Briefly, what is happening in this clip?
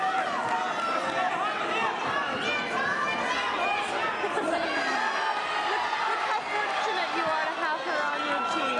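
Spectators in a gym shouting, yelling encouragement and talking over one another during a wrestling bout.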